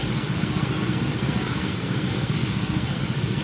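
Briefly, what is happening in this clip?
Steady low engine rumble of a motor vehicle running, with no changes in pitch or level.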